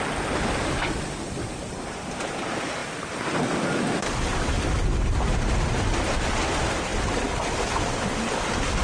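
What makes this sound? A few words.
waves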